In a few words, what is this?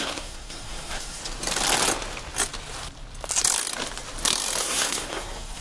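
blade cutting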